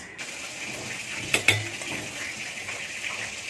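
Steady hiss with two sharp clinks of steel utensils about one and a half seconds in.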